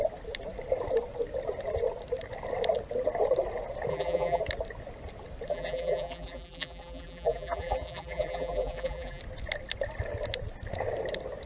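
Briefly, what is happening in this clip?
Water sloshing and gurgling around a camera held underwater while snorkeling, a muffled wavering wash with many small scattered clicks.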